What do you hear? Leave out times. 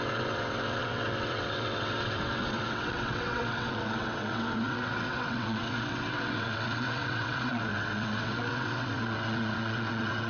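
Concrete mixer truck's diesel engine running steadily.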